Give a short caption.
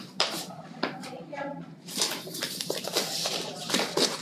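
Sheets of paper rustling and crinkling as they are handled and turned over on a table close to the microphone, in irregular spells with short pauses.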